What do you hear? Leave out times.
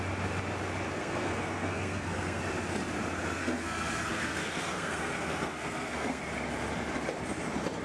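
Class 43 HST power cars with Paxman Valenta diesel engines hauling the train slowly past on light power, not worked hard: a steady low engine hum with a faint high whine above it, and the wheels clicking over rail joints.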